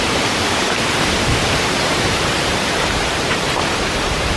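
A steady, even rushing noise with a few faint ticks.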